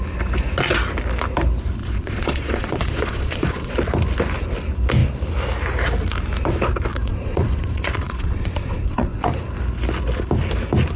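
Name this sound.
slime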